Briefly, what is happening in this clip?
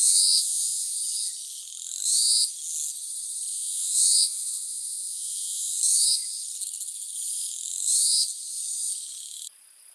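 Insects calling in a high-pitched chorus.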